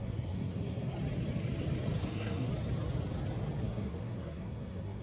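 A steady low rumble of outdoor background noise, with a faint tick about two seconds in.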